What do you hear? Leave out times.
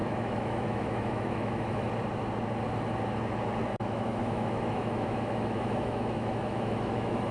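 Single-engine light aircraft's piston engine and propeller running steadily in flight, a constant drone heard from inside the cockpit.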